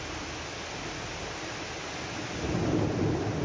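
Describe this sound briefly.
Heavy summer rain pouring steadily onto trees and ground.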